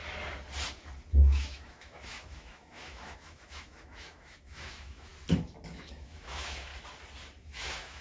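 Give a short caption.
A hand brush sweeping clipped dog hair off a grooming table.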